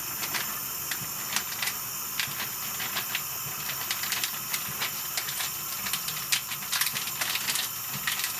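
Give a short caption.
A frying pan knocked and clattered onto the metal grate of a gas hob.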